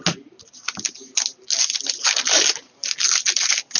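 Trading card pack wrapper being torn open and crinkled by hand, in several short rustling bursts, after two sharp clicks at the start.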